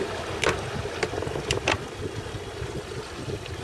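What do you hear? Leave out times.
Small boat afloat on calm water: a low hum and water noise against the hull.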